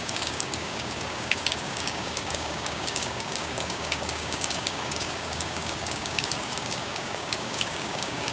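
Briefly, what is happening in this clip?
Rain falling on plant leaves: a steady hiss of rainfall with many distinct drops ticking sharply on the leaves.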